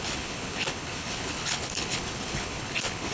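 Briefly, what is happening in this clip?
Trivia cards being flicked off a small deck one at a time.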